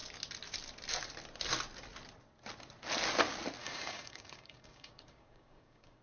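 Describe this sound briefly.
Crinkling and tearing of a 2023 Bowman Draft Jumbo pack's wrapper as it is ripped open.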